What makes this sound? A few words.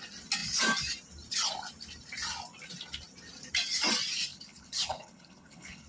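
spatula and pot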